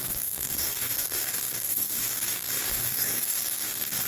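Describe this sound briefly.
MIG (GMAW) welding arc running 0.035-inch ER70S-6 wire on steel: a steady, dense crackling sizzle during one continuous bead.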